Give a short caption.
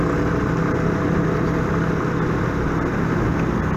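Motorcycle engine running on the road, its pitch rising and falling with speed, under steady wind and road noise.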